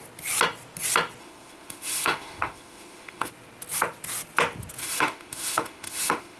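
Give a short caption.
Chef's knife chopping peeled apple on a wooden cutting board.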